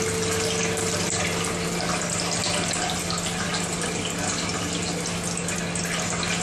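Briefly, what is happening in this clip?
Kitchen mixer tap running, its stream splashing into a stainless steel sink.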